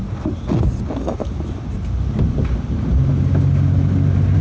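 A few light knocks and taps, then about three seconds in a steady low engine hum starts up and keeps going.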